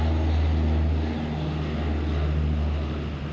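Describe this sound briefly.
De Havilland Canada Dash 8 (C-147) twin-turboprop climbing out after takeoff.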